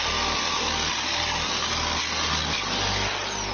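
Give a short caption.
Electric drill spinning a homemade hole saw made from an old bearing race, cutting into a wooden board with a steady grinding hiss.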